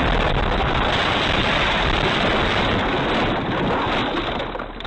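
Loud, steady rushing noise on a dash cam's microphone as the car runs off the road and tumbles into dry grass. It cuts off suddenly about five seconds in.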